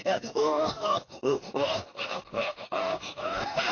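A man's voice vocalizing in character: a quick run of groans and grunts, with no recognizable words.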